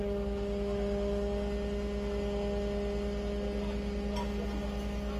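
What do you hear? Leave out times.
Fire trucks' engines running steadily at a constant speed, giving an even, unchanging hum with a low rumble beneath.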